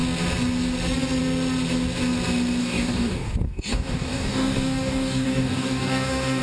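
Quadcopter's electric motors and propellers running with a steady whine, picked up close by the drone's own on-board camera. A little past halfway the sound drops out briefly, then the same steady whine resumes.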